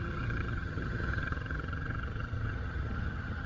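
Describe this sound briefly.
BMW R1200GS Adventure's boxer-twin engine running steadily as the motorcycle rides along a dirt track, heard from a camera mounted on the bike, with a low rumble of wind and road noise.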